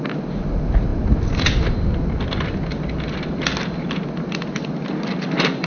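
Puffy stickers being peeled from their backing sheet and pressed onto a paper notebook page: scattered small crackles and clicks, with a soft low bump about a second in, over a steady background hum.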